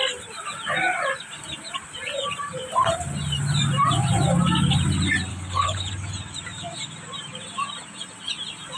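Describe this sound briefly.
A flock of young Sonali chicks, about three weeks old, cheeping in many short, faint calls.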